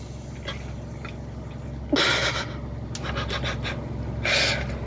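A man breathing hard: a sudden gasp with a short voiced catch about two seconds in, then another heavy breath near the end.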